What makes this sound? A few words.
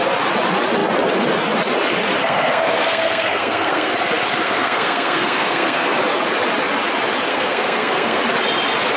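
ambient noise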